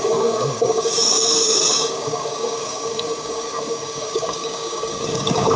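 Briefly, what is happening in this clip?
A scuba diver breathing through a regulator underwater.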